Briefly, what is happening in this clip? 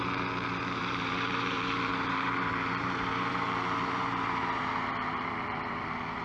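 Engine and propeller of a Blackhawk Lowboy III paramotor trike droning steadily as it flies past.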